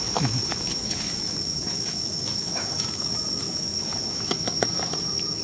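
Insects droning steadily at one high pitch, with scattered small clicks on top.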